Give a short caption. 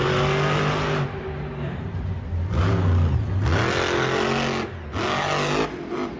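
Whiplash monster truck's supercharged V8 engine revving hard in repeated bursts, its pitch rising and falling as it drives and jumps through a freestyle run.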